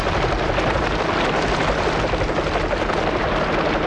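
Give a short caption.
Drilling machinery on an offshore rig running: a steady, loud rumble and rush with a low hum underneath and no distinct strokes.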